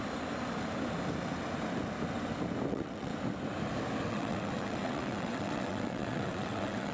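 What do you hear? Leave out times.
Heavy diesel truck engines running steadily under load while a tandem-axle dump truck stuck in mud is pulled free by a wrecker.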